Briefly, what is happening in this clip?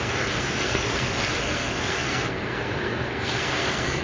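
Breath blown through a drinking straw onto wet acrylic paint: a soft airy hiss in about five puffs.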